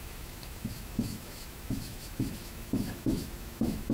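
Dry-erase marker writing on a whiteboard: a run of faint, short strokes, about two a second, starting about a second in.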